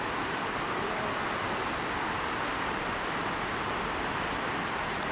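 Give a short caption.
Indoor fountain's single vertical water jet falling back into its basin, a steady rushing splash.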